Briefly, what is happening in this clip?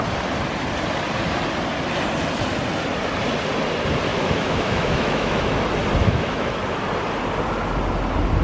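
Surf breaking and washing over shoreline rocks: a steady rushing of sea water.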